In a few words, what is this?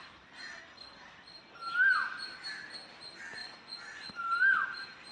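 animal call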